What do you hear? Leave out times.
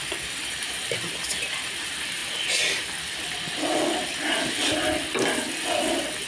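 Steady hiss of food bubbling in a small pan on a gas burner. A metal spoon clicks and scrapes against the pan a few times while it is stirred.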